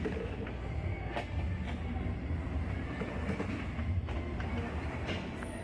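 Plastic toy kitchen pieces clicking and clattering a few times as they are handled, over a steady low rumble.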